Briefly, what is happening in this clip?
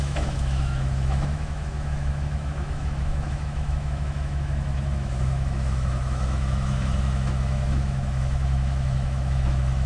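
Excavator's diesel engine running steadily with a low, even drone.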